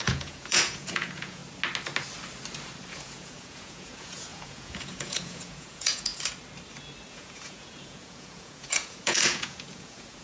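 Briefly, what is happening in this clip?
Plastic LEGO SPIKE Prime pieces clicking and snapping as pins, beams and a module are pressed onto the hub: scattered small clicks.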